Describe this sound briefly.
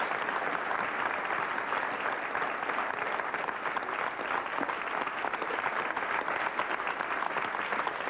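Audience applauding: many hands clapping at a fairly steady level.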